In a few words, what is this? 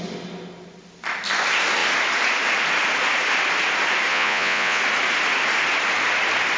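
applause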